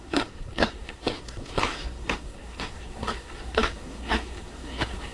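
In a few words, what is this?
chewing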